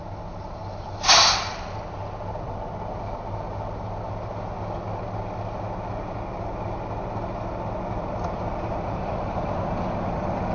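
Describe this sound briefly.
PKP class SP42 diesel locomotive's engine running as it approaches and passes close by hauling a coach, growing louder as it comes nearer.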